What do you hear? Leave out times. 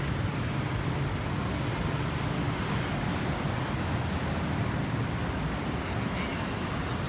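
Dense road traffic of motor scooters and cars running past, a steady low engine rumble.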